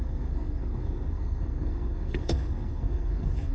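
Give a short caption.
Car driving on a city road: steady low engine and tyre rumble.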